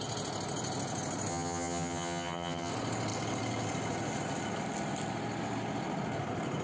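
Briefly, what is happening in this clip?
Wood-Mizer LT35 HD portable sawmill running steadily, its engine under power as the sawhead travels along the bed, with the dust collection running.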